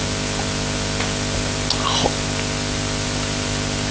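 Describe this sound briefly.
Steady hiss and electrical hum of room tone.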